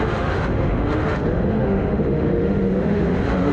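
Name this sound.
race car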